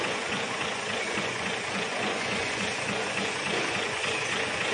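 Mitsubishi Fuso 8DC11 V8 diesel engine idling steadily.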